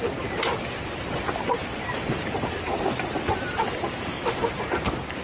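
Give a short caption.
Chickens clucking on and off.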